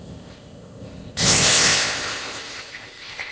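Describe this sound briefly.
Milk poured from a plastic container into an aluminium kadai on the stove.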